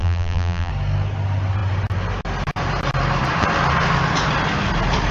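A motor vehicle engine running steadily with a low rumble. A rushing hiss builds from about three seconds in and cuts off just before the end.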